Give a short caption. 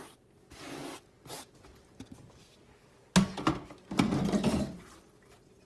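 Chopped pecans scraped off a cutting board and spread by hand over a graham cracker crust in a glass pie dish: a run of short, irregular scrapes and crunchy rustles.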